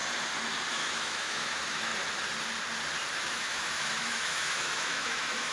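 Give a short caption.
Vintage Tri-ang OO-gauge model trains running round the layout: a steady rattle and whir of small wheels on the rails and the locomotive motors, with a low hum that comes and goes.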